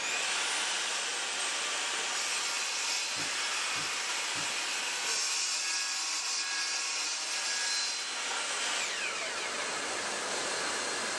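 Bosch GTS 10 XC table saw switched on, its motor whine rising smoothly as the blade spins up, then ripping a wooden board along the fence, with a few soft knocks as the board is handled. Near the end the saw is switched off and the whine falls away as the blade coasts down.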